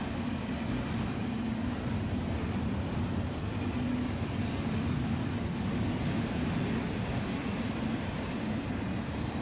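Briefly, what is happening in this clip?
Double-stack intermodal freight train cars rolling steadily past: a continuous heavy rumble of steel wheels on rail, with brief high-pitched wheel squeals coming and going.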